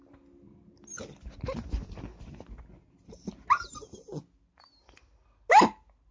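Puppy barking: a short high bark about three and a half seconds in and a louder, sharper bark about two seconds later, with soft rustling and shuffling before them.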